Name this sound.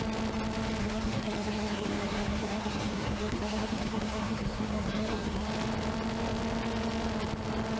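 drone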